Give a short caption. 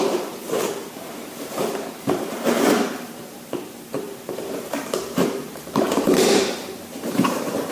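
A knife cutting through packing tape on a cardboard box, with scraping and tearing of the cardboard as the box is opened.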